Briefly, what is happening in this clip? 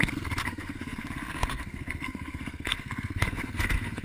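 Off-road motorcycle engine revving up and down while riding on loose gravel, with stones and parts clattering.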